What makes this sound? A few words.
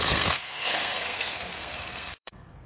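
impact wrench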